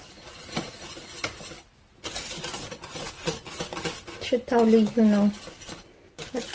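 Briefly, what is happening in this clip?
Wire whisk beating thick pastry cream in a stainless steel pot.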